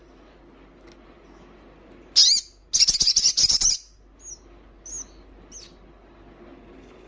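Olive-backed sunbird calling: one sharp high call about two and a half seconds in, then a rapid, loud burst of high twittering lasting about a second, followed by a few faint short chirps.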